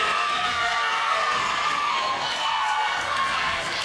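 Volleyball players and onlookers shouting and cheering, many high voices at once, as the team celebrates winning a point.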